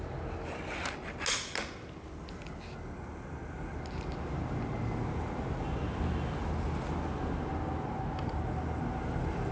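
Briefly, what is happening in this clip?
Sharp metallic clicks from the action of a Snow Peak B3-3 underlever air rifle as it is handled.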